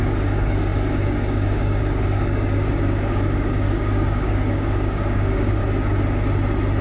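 Heron 2.2 (Air Command) caravan rooftop air conditioner running with both compressor and fan on under full cooling load: a steady hum with a strong low drone.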